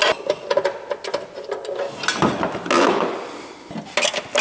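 Hand tools working on metal under a car: irregular ratchet-like clicks and metal clinks, with a short clattering rattle about two to three seconds in, as the oil cooler hardware is fitted.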